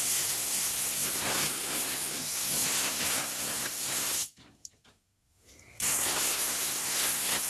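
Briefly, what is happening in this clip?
Compressed-air blow gun hissing steadily as it blows sanding dust off a carved wooden sign.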